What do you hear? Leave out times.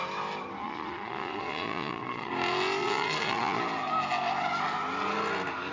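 A drift car sliding through a coned course, its engine revving up and down over and over while the rear tyres spin and squeal.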